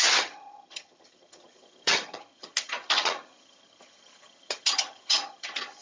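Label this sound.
cordless ratchet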